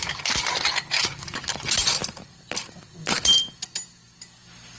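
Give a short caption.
Scattered clinks and knocks from handling things at the stove.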